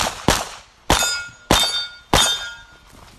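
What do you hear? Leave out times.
CZ Shadow 2 pistol fired rapidly through an IPSC stage, in quick pairs and short strings with pauses between positions. Steel targets clang and ring after some of the hits.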